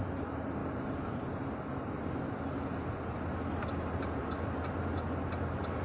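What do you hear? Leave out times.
Car driving along a city road, heard from inside the cabin: a steady low engine hum over tyre and road noise.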